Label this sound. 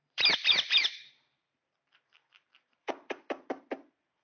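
parrot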